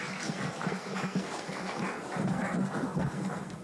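Congregation clapping: a spread of scattered hand claps that cuts off abruptly near the end.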